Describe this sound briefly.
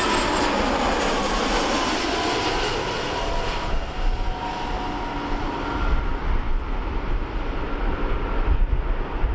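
Jet airliners on final approach passing low overhead. An Airbus A320-family jet's engine whine drops in pitch as it goes by over a continuous low jet rumble.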